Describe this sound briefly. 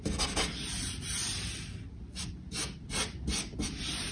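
Copic marker nib stroking across drawing paper in quick, short, scratchy strokes, with brief pauses between runs of strokes.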